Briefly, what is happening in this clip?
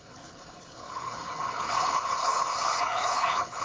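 Single-serve coffee brewer pouring a thin stream of coffee into a paper cup, the liquid trickling and crackling over a faint steady hum.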